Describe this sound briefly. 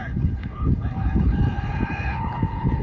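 Players' voices shouting long, drawn-out calls across the field, several in a row, with wind buffeting the microphone as a low, uneven rumble.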